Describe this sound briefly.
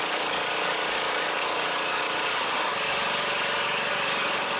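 Kubota four-row riding rice transplanter working through a flooded paddy. Its engine runs steadily under a rapid, jackhammer-like clatter from the planting mechanism.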